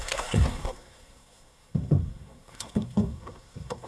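Knocks and thumps of gear and bodies against a canoe's hull as the anglers move about fishing from it, several separate bumps with the loudest a little after three seconds in, after a brief rushing noise near the start.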